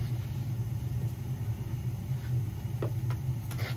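Steady low rumble of a Weil-McLain CGA gas boiler's burner firing, just relit after a gas valve replacement. A few light knocks come about two and a half to three and a half seconds in.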